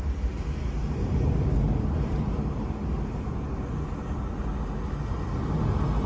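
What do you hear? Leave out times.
A car driving along a paved road.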